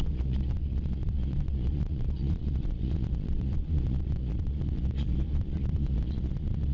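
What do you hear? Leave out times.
Steady, deep roar inside the cabin of a Boeing 767-300 on final approach with flaps extended: engine and airflow noise.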